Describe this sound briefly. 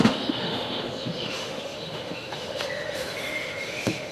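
Birds chirping and singing in the background.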